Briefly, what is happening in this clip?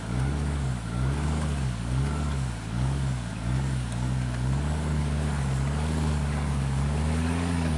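Jeep Grand Cherokee engine under load as the SUV crawls through a muddy forest rut.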